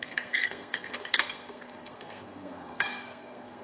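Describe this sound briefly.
Metal knife and fork clinking and scraping against a ceramic plate while cutting food, in irregular short clusters.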